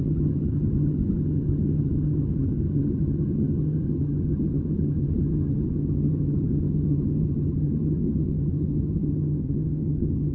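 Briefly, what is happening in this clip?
Cabin noise of a WestJet Boeing 737 on its takeoff run: a loud, steady low rumble of the jet engines and the runway, heard from inside the cabin.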